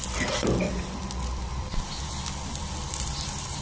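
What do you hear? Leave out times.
Egg-dipped bread sandwich sizzling steadily in oil on a hot iron tawa, with fine crackling.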